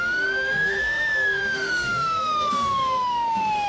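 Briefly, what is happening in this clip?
Ambulance siren in a slow wail.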